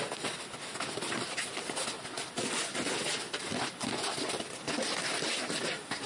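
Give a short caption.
Hands working a knobby bicycle tire off its rim: rubber tire sliding and rubbing against the rim, with irregular light scrapes and taps.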